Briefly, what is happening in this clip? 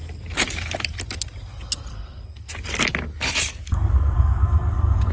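A metal spoon clicking and tapping as it is handled and set on a steel rail, with a scatter of sharp clinks.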